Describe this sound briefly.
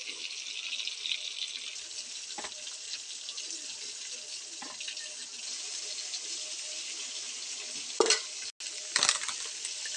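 Fish and onions frying in hot oil in an aluminium pot: a steady sizzle.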